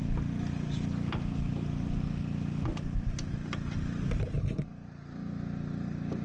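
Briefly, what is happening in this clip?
Pressure washer running steadily.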